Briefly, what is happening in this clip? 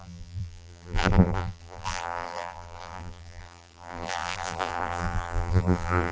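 Splashing and sloshing of shallow muddy water around children wading and groping along the bottom.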